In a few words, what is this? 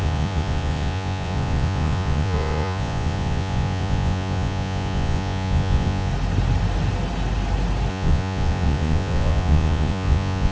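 car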